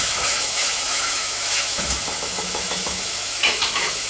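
A soffritto of blended celery, carrot and onion with an anchovy fillet gently sizzling in olive oil in a copper saucepan as it starts to fry, stirred with a wooden spatula; a couple of short clicks near the end.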